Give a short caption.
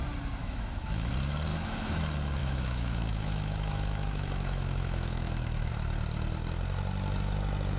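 Mahindra Arjun 555 DI tractor's four-cylinder diesel engine idling steadily.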